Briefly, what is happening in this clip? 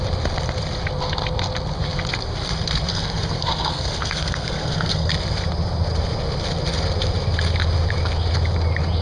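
Raccoons foraging in dry leaf litter close by: scattered crackles, clicks and rustles as they nose and paw through the leaves, over a steady low hum.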